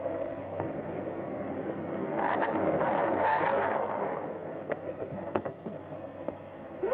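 A train rushing past a crossing: a swell of rushing noise that builds about two seconds in, is loudest in the middle and then fades, over the hiss of an old film soundtrack. A short sliding tone rises and falls near the end.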